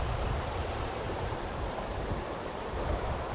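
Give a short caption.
Creek water rushing loudly over a shallow riffle, with wind rumbling on the microphone.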